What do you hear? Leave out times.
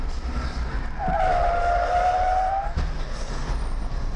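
Steady low rumble of a vehicle on the road.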